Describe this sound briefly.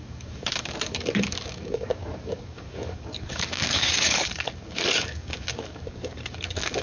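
Plastic candy wrapper of a Nerds Rope crinkling and rustling in short bursts.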